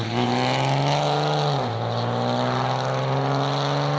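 Cummins turbo-diesel inline-six in a Dodge Ram pickup at full throttle on a drag-strip pass. The engine note drops as it shifts up right at the start and again about two seconds in, climbing in pitch between and after the shifts.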